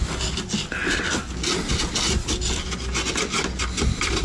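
Sandpaper rubbed by hand over the thin wooden planks of a model ship's hull, in quick, irregular scraping strokes.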